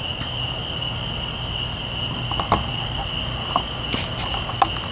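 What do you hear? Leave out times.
Steady high-pitched chorus of crickets trilling without a break. A few short sharp clicks and taps are scattered through it.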